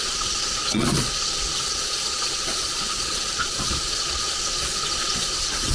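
Battered prawns deep-frying in a pan of hot oil: a steady, even sizzle. A single knock sounds about a second in.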